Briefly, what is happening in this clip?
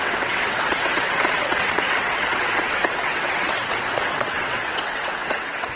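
Audience applauding.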